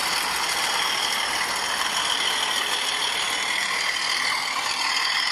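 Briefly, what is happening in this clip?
Model diesel locomotives running on garden railway track: a steady mechanical whir of motors and gears with wheel noise on the rails, and sweeping changes in pitch as a train passes close by.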